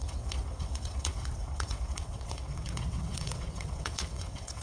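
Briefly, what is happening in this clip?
Small wood cooking fire crackling under a grill.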